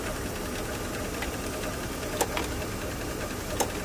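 BMW E36's engine idling steadily, with a few light clicks.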